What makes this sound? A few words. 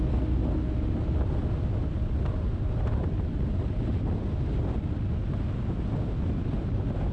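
wind noise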